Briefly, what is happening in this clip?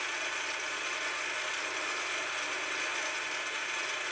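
Milling machine running steadily with an angle cutter taking a cut in a metal part as the table feeds, a continuous mix of motor whine and cutting noise.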